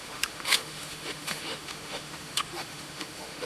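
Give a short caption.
Close-up mouth sounds of a man chewing raw beef: many short, wet smacks and clicks.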